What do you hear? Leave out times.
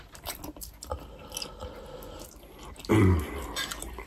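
Two people eating spicy instant noodles: slurping and chewing, with small clicks of forks and spoons on plates.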